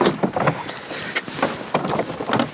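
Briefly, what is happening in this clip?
Hard-shell suitcase being lifted and loaded into a car boot: a run of knocks, scrapes and clatter.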